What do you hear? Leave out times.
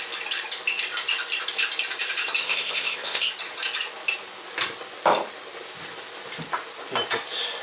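A metal spoon stirring cornstarch into cold water in a ceramic cup.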